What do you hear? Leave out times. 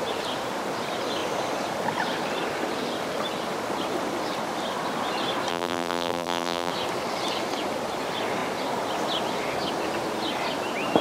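Outdoor ambience with a steady background hiss and scattered faint chirps of small birds.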